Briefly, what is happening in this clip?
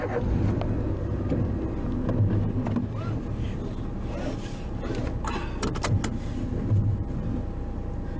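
Rustling and handling noises inside a car as a seat belt is pulled across and fastened.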